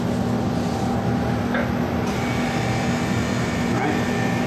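A steady machine hum, even and unchanging, with a higher tone joining it about two seconds in and a few faint, brief voices.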